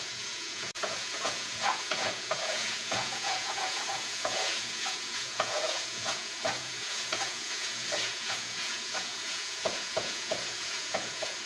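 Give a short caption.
Ground meat frying with garlic and onion in a non-stick wok, sizzling while a wooden spatula stirs it, with many small scrapes and taps of the spatula on the pan.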